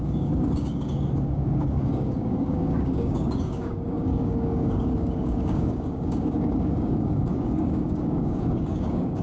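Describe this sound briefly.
Cabin of a MAN NL330 Lion's City 12C city bus under way: the engine and drivetrain run with steady road and tyre noise.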